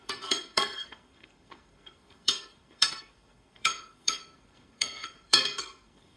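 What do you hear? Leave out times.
Metal spoon and fork clinking and scraping against a ceramic dinner plate while eating, in a string of short, sharp clinks.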